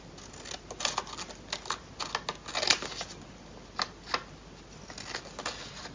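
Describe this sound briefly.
Small scissors snipping through paper in short cuts, with paper scraps rustling as they are handled and shuffled.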